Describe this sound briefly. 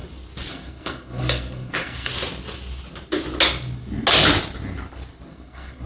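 Scattered knocks and clatter of objects being handled.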